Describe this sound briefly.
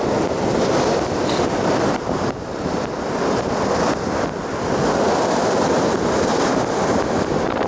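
Rough sea surf breaking and washing up a sandy beach.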